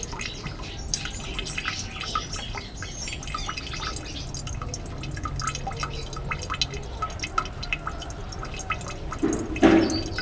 Cruz das Almas, BA, Brasil - PÁSSAROS E TORNEIRA
PCM
passarinhos e torneira